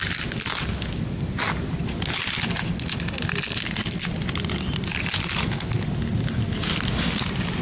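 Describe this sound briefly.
Small foil-plastic seasoning sachets from instant fried-noodle packs being torn open and crinkled by hand: a run of short crackly rustles.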